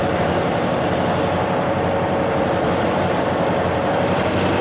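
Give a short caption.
Several EMD 567-engined diesel locomotives running hard while straining to restart a stalled heavy grain train on a steep grade.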